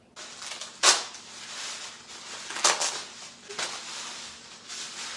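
Plastic bubble wrap being handled and unwrapped: a continuous crinkling rustle with a few sharp, louder crackles, the loudest about a second in and near three seconds.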